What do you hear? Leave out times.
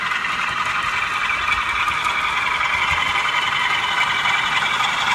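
N gauge model train, a diesel locomotive hauling coal hopper wagons, running along the track: the small motor whines with a wavering pitch and the wheels rattle on the rails.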